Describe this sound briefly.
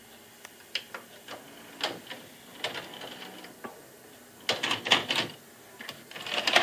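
Toshiba MV13K1W TV/VCR combo's tape mechanism clicking and whirring as a VHS cassette is stopped and ejected, with the plastic cassette clattering as it is handled.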